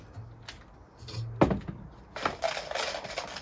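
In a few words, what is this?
drill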